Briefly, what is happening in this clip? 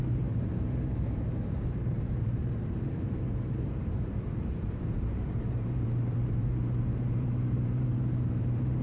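Car engine drone and tyre and road noise heard inside the cabin at highway speed: a steady low hum whose pitch shifts slightly a few times.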